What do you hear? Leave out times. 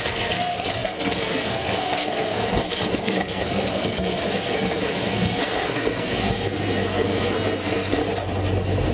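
Race car engines heard from inside the cockpit, running hard and fairly steadily at high revs.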